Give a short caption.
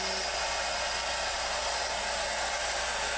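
CNC router spindle cutting aluminum with a small endmill under the steady hiss of an air-driven alcohol-and-water mist coolant nozzle. It is fairly quiet.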